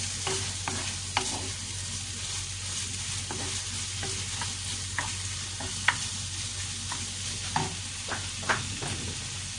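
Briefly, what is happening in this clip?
Corned beef frying in a pan with a steady high sizzle, stirred and scraped with a wooden spatula.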